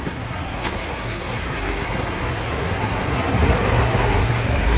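A vehicle engine idling steadily, its low rumble growing louder over the last couple of seconds.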